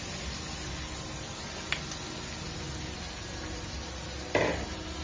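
Fried eggplant pieces tipped from a plastic bowl into a pan of fried spice paste, over a low steady hiss of frying. A light tick about one and a half seconds in and a sharper knock near the end.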